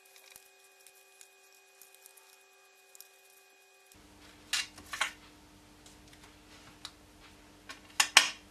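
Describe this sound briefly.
Small scissors snipping around a cut-out in white card, faint sparse clicks.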